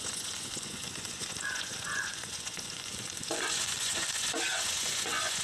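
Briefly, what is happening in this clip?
Sliced shallots, garlic, green chillies and curry leaves sizzling as they fry in a black iron pan, stirred with a metal spatula that scrapes and clicks against the pan.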